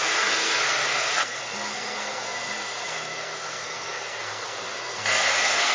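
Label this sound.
hair dryer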